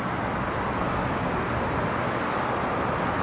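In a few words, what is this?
ambient noise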